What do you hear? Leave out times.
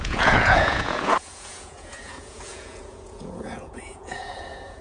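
Snow crunching and scuffing under hands and boots.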